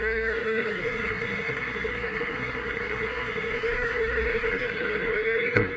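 Flatbed tow truck running steadily at idle: a constant hum with a higher whine above it. A single sharp click comes near the end.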